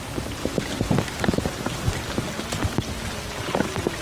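Scattered water drops and small splashes: sharp ticks at irregular intervals, a few each second.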